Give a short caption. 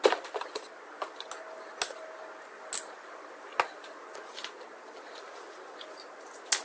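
Scattered light clicks and clinks of small metal parts and tools being handled on a wooden workbench.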